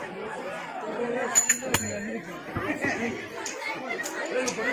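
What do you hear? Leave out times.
Many people chattering over one another, children's voices among them.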